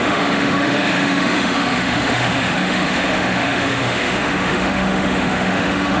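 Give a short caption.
2001 John Deere 4200 compact tractor's three-cylinder diesel running steadily at idle.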